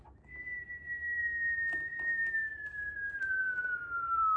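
A person whistling one long, clear note that starts high and slides slowly downward.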